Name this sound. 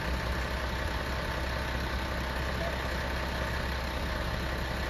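wheel loader engine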